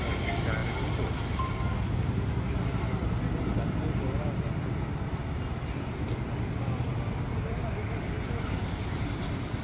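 Steady low rumble of road traffic, with indistinct voices of people talking nearby.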